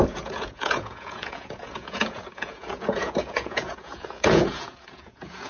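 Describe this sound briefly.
Cardboard doll box and its clear plastic packaging being handled.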